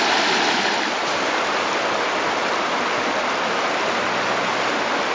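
Shallow river water flowing steadily around stepping stones.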